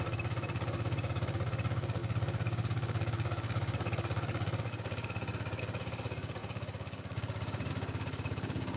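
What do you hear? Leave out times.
Small fishing boat's engine running steadily while under way.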